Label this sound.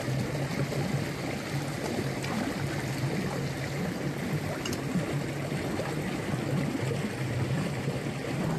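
stream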